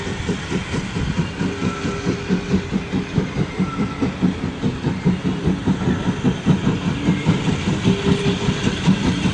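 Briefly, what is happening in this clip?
Steam tank locomotive working a train of coaches, its exhaust beating a steady chuff that grows louder as it approaches.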